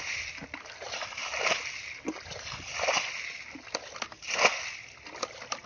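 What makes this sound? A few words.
water splash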